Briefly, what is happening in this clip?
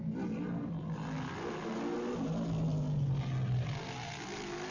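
Automatic racing scooter engine revving hard through a corner. Its pitch rises and falls as it brakes and accelerates.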